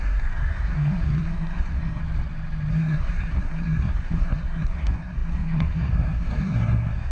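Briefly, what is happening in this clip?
A car's engine and tyre noise, driving steadily on a wet road, with a low hum throughout.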